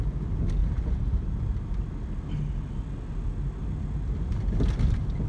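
Road and engine noise of a car being driven, heard from inside the car: a steady low rumble with a few faint clicks.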